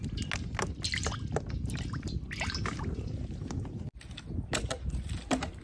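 Cooking oil poured into a wok over a wood fire, with scattered crackles and a low steady rumble. About four seconds in the sound cuts to sticks and branches being handled as firewood is gathered, with a few sharp knocks.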